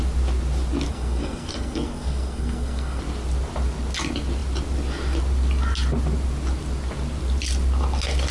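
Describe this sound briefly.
Close-miked chewing and biting into a creamy chicken and mushroom pie, its flaky pastry crust giving several sharp crunches.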